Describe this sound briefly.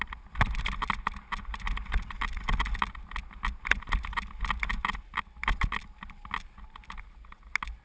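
Mountain bike descending a rough dirt trail, heard from a camera mounted on the bike or rider: a constant, uneven clatter of knocks and rattles as the bike runs over bumps and roots, over tyre noise on the dirt.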